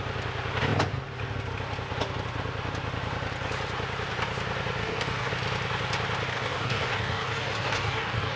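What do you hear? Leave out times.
Off-road vehicle's engine running at low, steady revs over a rough dirt trail, with scattered knocks and rattles from the bumps.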